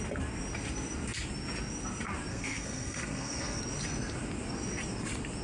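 An insect chirping in thin, high-pitched trills that repeat about once a second, with a few light clicks and knocks in between.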